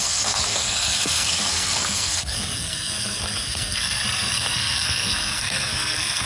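Water draining in a steady stream out of a pontoon's rear drain-plug hole and splashing onto the dirt below, a continuous hiss. The pontoon has filled with water that leaked in through small holes in it.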